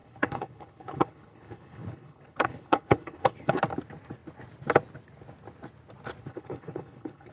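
Irregular sharp clicks and knocks of hands and a tool working parts loose on a small two-stroke Mercury outboard motor during disassembly.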